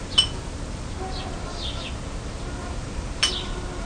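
A metal spoon clinking sharply against a small ceramic plate four times while food is served, two clinks near the start and two near the end. Short, falling bird chirps sound in the background.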